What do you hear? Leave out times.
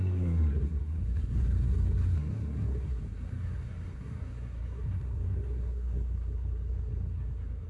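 Mk1 Audi TT's turbocharged 1.8-litre four-cylinder running and being revved.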